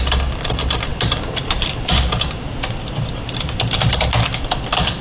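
Typing on a computer keyboard: a run of irregular keystrokes, with one louder, sharper click about two seconds in.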